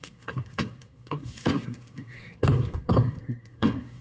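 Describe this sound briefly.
Steel driveshaft half being handled and fitted into the transmission, with scattered metal-on-metal clinks, knocks and scrapes against the car's underside.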